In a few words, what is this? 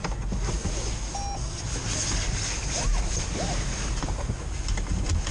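car door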